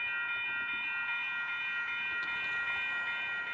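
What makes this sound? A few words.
crossing bell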